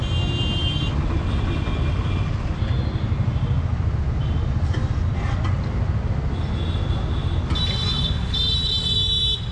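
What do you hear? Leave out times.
Street traffic noise: a steady rumble of passing vehicles.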